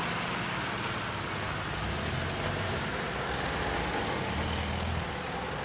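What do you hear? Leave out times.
Car engine running at low speed as the car pulls up, with a steady low rumble under a wash of background noise.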